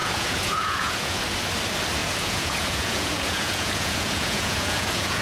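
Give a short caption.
Steady, even rushing hiss of water in a swimming pool.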